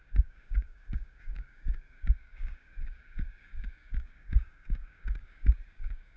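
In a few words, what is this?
footsteps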